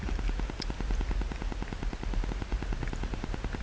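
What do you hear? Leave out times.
Water lapping and trickling gently against the edge of a wooden deck.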